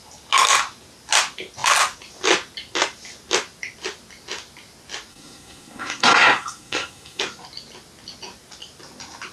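Dry chunks of chalk bitten and chewed: a sharp crunch about half a second in, then a run of smaller crunches as the hard pieces break up. Another loud crunch comes about six and a half seconds in, and fainter crackles follow.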